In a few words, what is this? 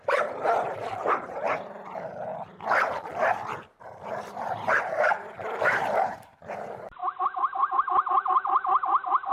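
dog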